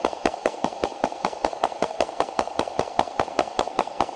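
Rapid gunfire: a long, even string of shots, about five a second, with echo filling the gaps between them.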